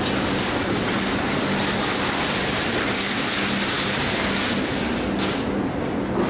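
Plastic wrapping and cardboard rustling and crinkling while packed items are pulled out of a cardboard box, with a faint steady low hum underneath.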